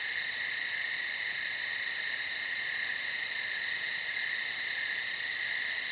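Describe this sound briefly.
Steady chorus of night insects.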